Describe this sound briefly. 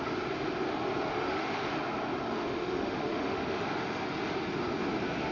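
AV-8B Harrier jump jet's Rolls-Royce Pegasus turbofan engine, loud and steady as the aircraft flies past.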